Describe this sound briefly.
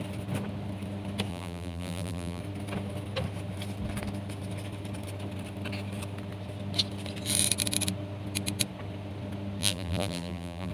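Hands working jute twine against cardboard: faint scratching, rustling and small clicks.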